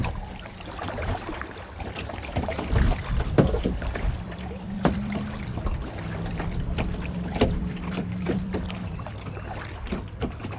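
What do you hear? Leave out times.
Water sounds around a kayak on a flowing river: irregular splashes and small knocks scattered throughout, over a low rumble of wind on the microphone.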